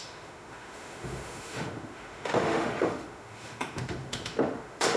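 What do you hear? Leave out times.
Storage boxes and kitchen containers being fetched and handled: irregular knocks and clatter, with stretches of rustling.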